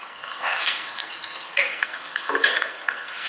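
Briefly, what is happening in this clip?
Metal-on-metal clanks and taps of a steel bar working at the crankshaft pulley of a Ford flathead V8, a pulley stuck fast on old oil.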